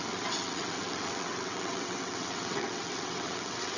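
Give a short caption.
Long-handled metal ladle stirring and scraping rice in a large metal pot as it fries, with repeated scrapes over a steady background hum.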